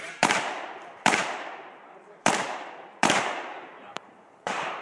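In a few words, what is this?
pistol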